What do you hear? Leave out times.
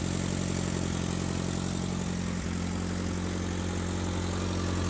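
Vintage Allis-Chalmers tractor's four-cylinder engine idling steadily.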